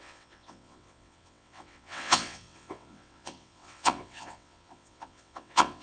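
Steel screwdriver prying at a drum-brake shoe return spring, metal clinking and scraping against the brake shoes and hardware in a string of sharp knocks, the loudest about two, three and a half and five and a half seconds in.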